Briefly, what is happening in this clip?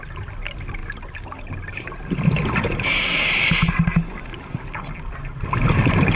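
A scuba diver breathing underwater through a regulator, heard in a camera housing.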